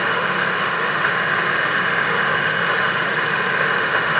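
Small twin oscillating-cylinder model steam engine running steadily on live steam, with a fast, even beat.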